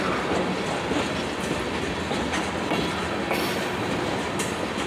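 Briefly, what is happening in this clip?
Freight train's cars (tank cars, boxcars and covered hoppers) rolling steadily past.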